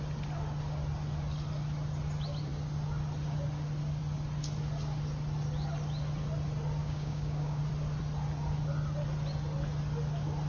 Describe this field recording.
Река с легкой коркой льда, туман, звуки птиц и шорох камышей и капающий прямо из воздуха конденсат. На заднем плане разбирают завод.